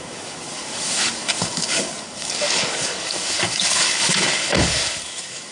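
Someone climbing into a car's driver's seat: rustling and several small knocks, then a heavy thump about four and a half seconds in as the 2014 Buick LaCrosse's driver's door shuts.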